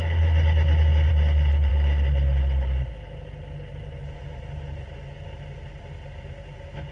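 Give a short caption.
On-board sprint car engine slowing down.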